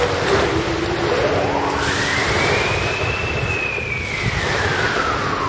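Steady rushing noise of surf and wind. Over it a single whistle-like tone glides down, then sweeps up over about a second to a high pitch and slowly falls again.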